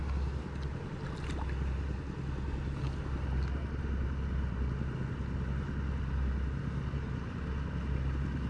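Steady rush of river current, with a low buffeting rumble of wind on the microphone.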